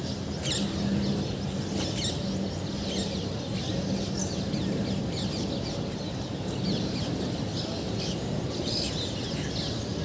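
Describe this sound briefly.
Birds chirping.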